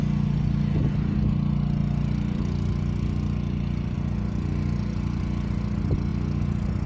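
An engine running steadily at an even speed with a low hum, cutting off abruptly near the end.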